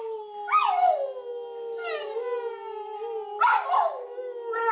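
A dog howling: one long held note, with higher cries that slide down about a second in and twice near the end.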